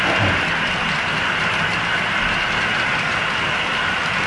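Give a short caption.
Model train cars rolling past on layout track: a steady running noise of wheels on rail.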